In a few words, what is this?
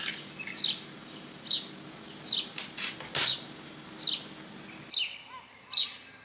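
bird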